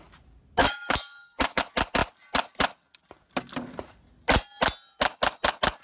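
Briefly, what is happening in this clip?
Rapid pistol fire on a USPSA stage.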